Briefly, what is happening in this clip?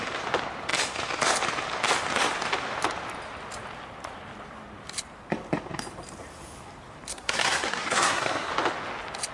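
Fireworks: scattered pops and bangs.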